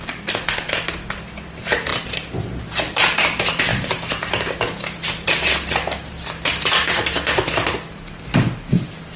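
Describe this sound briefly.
A deck of Lenormand cards being shuffled by hand: an irregular run of soft clicks and flutters as the cards slide against each other.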